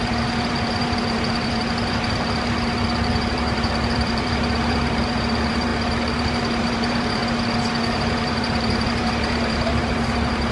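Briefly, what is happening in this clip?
Fire engine's diesel engine idling at the curb.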